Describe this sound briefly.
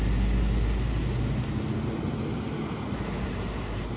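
Street traffic on wet pavement.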